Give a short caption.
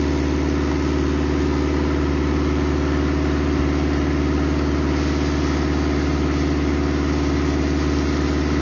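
An engine running steadily under load, with the hiss of a high-pressure water jet blasting seed oysters off a boat deck.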